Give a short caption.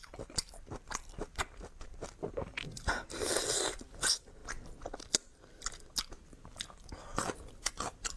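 Close-up mouth sounds of eating raw marinated mantis shrimp: shells crunching between the teeth, wet biting and chewing, and sucking at the shell.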